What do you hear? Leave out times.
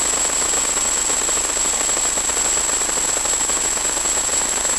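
Steady, unchanging hiss with a constant high-pitched tone on top, the static of an analog 1.2 GHz FPV video link's audio channel.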